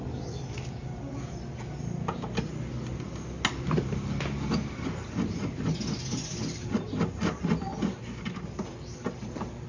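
Irregular clicks and light taps of a screwdriver working the screws on the sheet-metal top cover of a window-type air conditioner.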